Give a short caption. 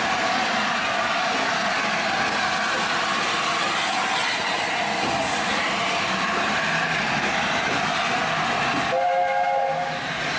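LNER A4 steam locomotive 60009 Union of South Africa passing close with its train, a steady hiss of steam and the running noise of the locomotive and coaches.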